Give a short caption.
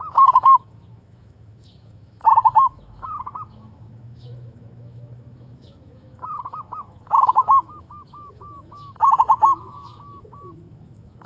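Local-strain zebra dove (perkutut lokal) cooing.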